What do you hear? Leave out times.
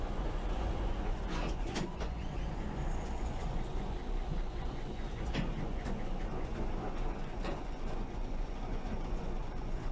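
Racing truck's diesel engine running hard, heard from inside the cab along with wind and road noise. A few sharp knocks or rattles cut through the steady drone.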